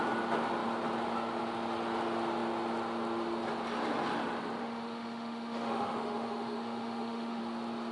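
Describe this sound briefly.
The hydraulic power unit of a 200-tonne scrap metal baler running steadily, a constant multi-tone machine hum from its 37 kW electric motor and pump.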